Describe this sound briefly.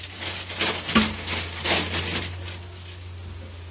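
Rustling and handling noises.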